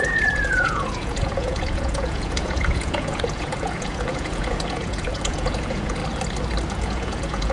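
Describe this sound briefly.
Steady trickling of water from a garden pond.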